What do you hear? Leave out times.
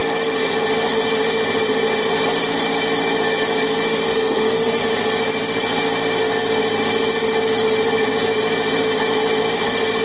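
Milling machine running steadily.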